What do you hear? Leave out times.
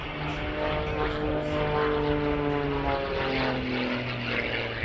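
Edge 540 aerobatic plane's six-cylinder Lycoming engine and propeller droning overhead in a display manoeuvre.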